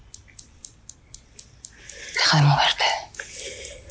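A brief breathy vocal sound, like a sigh or a whisper, about two and a half seconds in, over a faint, quick, even ticking.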